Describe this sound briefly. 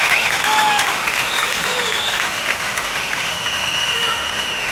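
Audience applauding, with high whistles over the clapping.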